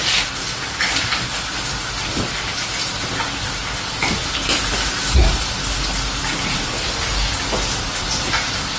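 Sea bass fillets sizzling in a frying pan over a gas flame, a steady hiss with light crackles, and a single dull knock about five and a half seconds in.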